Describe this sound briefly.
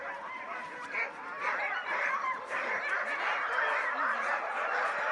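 Many sled dogs barking and yelping at once in a dense, unbroken chorus.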